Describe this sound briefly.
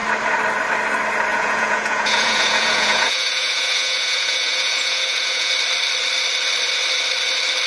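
Metal cutting on a CNC boring mill: the spindle turns a cutter through steel under coolant, giving a steady, loud, high-pitched cutting noise over a constant machine hum. The sound changes abruptly a few times.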